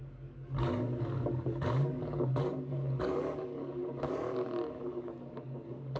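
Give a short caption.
2001 Ford Mustang GT's 4.6-litre V8 idling steadily, heard at the tailpipes.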